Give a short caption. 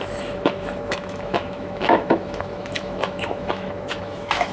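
A person chewing crunchy food close to a clip-on microphone.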